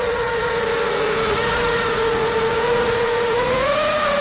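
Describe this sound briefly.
5-inch racing quadcopter's four Xnova 2204 2300kv brushless motors spinning HQ 5040 tri-blade props, a loud steady whine heard from the action camera on the frame.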